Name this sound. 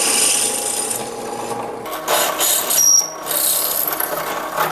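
band saw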